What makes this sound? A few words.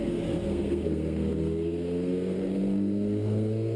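motorcycle engine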